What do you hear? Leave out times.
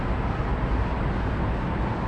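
Steady city traffic noise: an even low rumble with no single event standing out.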